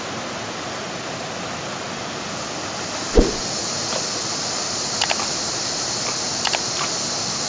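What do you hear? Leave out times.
Steady rushing of a shallow river and small waterfall.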